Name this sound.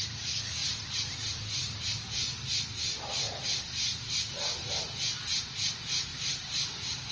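insect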